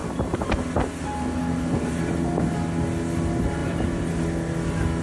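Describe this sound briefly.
Motorboat engine running at speed while towing, with wind buffeting the microphone.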